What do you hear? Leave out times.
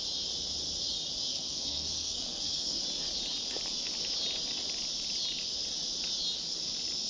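Steady chorus of insects, a continuous high shrill with a pulsing rhythm.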